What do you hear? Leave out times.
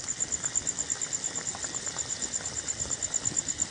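Crickets chirping.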